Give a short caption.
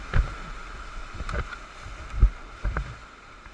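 Whitewater rapid rushing around an inflatable raft.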